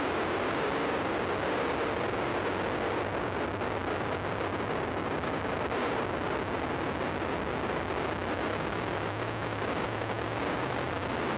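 Dirt late model race cars' V8 engines running hard through the turn, heard as a loud, steady, blurred din with no clear engine note. The sound grows a little deeper near the end as a car slides past close by.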